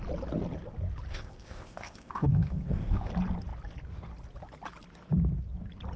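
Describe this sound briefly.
Canoe being paddled with a wooden paddle.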